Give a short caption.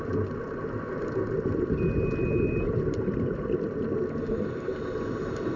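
Underwater ambience picked up through a camera housing: a steady low rumble with faint steady hums.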